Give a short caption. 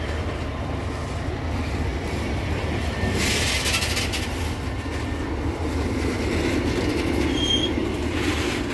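Loaded freight hopper wagons rolling past on the rails: a steady rumble of steel wheels on track, with a few brief high-pitched wheel squeals and screeches.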